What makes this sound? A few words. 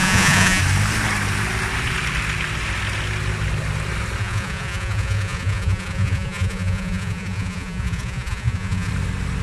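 car engine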